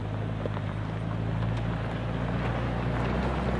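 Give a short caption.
Pickup truck engine pulling steadily up a rough dirt trail.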